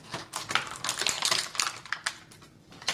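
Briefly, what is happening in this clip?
Small hard-plastic toy shopping bags being set down and moved about on a glass tabletop.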